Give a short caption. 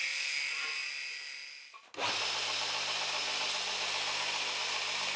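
An angle grinder sanding the edges of the brass fitting on an antler knife handle.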